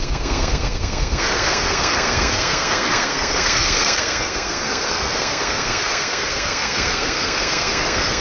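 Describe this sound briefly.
Sea surf washing against a concrete tetrapod breakwater.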